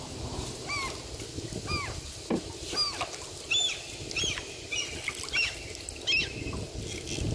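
Birds calling: a string of short, arched calls, roughly one or two a second, some coming close together in the middle.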